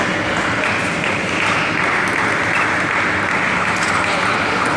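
Applause from spectators in a large sports hall, swelling about a second in and holding steady for several seconds.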